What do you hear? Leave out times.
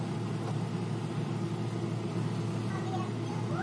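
Ginger strips frying in oil in a nonstick wok on a gas stove, over a steady low hum.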